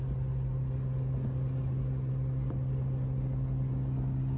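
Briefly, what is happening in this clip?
Turbocharged Honda F20B four-cylinder at a steady highway cruise, heard from inside the cabin as a loud, steady low exhaust drone.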